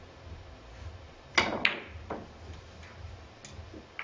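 Three-cushion billiard shot: the cue tip strikes the cue ball about one and a half seconds in, then a sharp ball-on-ball click follows a moment later. A few fainter clicks of the balls come after.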